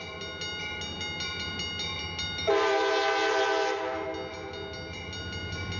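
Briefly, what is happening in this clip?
Horn of a freight train led by an EMD SD40-2 diesel locomotive, sounding four blasts of several notes at once. The third blast is short and the last is the longest, the pattern of a grade-crossing warning. Under and after the blasts.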